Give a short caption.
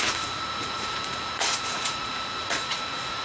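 Sporadic light clicks and brief rustles of small items being handled and set down, about half a dozen, with a faint steady high-pitched hum underneath.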